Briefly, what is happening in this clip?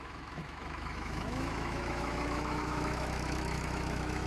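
Mahindra Arjun 555 DI tractor diesel engines running under heavy load as one tractor tows the other out of deep mud.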